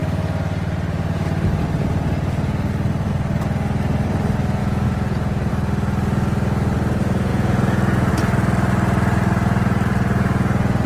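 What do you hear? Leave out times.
Husqvarna YTH170 riding mower's engine running steadily while it tows a loaded firewood trailer.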